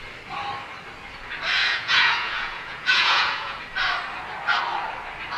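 Heron giving a series of about six harsh, rasping squawks in quick succession, the loudest around one and a half to three seconds in.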